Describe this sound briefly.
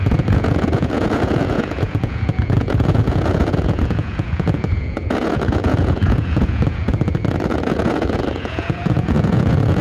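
Fireworks finale barrage: aerial shells bursting in a dense, continuous stream of bangs and crackle, with a few short whistling tones.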